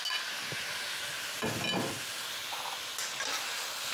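Meat and vegetables sizzling in a hot carbon steel wok as the meat is tipped in and stirred with a metal spatula. There are a few knocks and scrapes of metal utensils against the pan and plate, the loudest about two seconds in.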